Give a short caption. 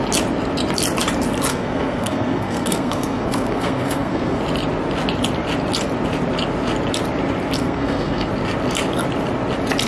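Close-miked chewing and crunching of raw cucumber and onion slices, with many short crisp crunches and mouth clicks throughout, over a steady low hum.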